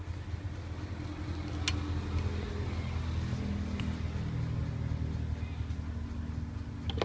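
Low engine drone, rising and falling slowly in pitch, typical of a motor vehicle running nearby. A sharp click comes about one and a half seconds in, and a quick run of small clicks and taps near the end as the phone's circuit board is handled.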